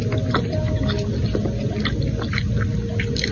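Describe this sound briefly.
Close-up chewing of a mouthful of burger by a denture wearer: irregular small clicks and smacks of the mouth and dentures throughout, over a steady low room hum.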